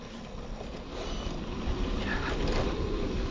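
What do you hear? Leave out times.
Wind rushing over the microphone with tyre noise from a gravel bike rolling along, with a hum that rises and falls with speed.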